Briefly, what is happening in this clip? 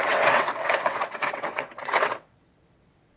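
A handful of team chips rattling and clattering as they are shaken and stirred in a container before one is drawn.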